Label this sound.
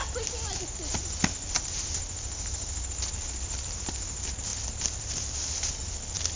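insects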